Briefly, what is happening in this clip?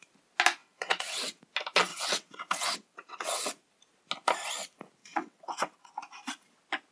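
A string of short scrapes, rubs and knocks as a homemade vertical strip sander is taken apart and its table top is lifted off.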